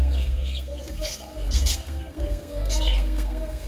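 Several birds chirping with short high calls scattered throughout, over low rumbling gusts of wind on the microphone.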